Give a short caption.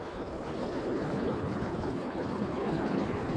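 Sea surf breaking and washing over rock ledges in a continuous rush that swells and eases, with wind buffeting the microphone.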